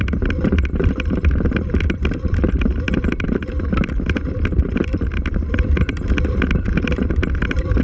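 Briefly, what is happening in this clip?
Ride noise of a vehicle travelling over a bumpy dirt trail: a steady low rumble with constant rattling knocks from the rough ground, and wind on the microphone.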